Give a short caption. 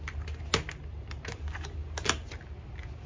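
Tarot cards being handled and set down on a glass tabletop.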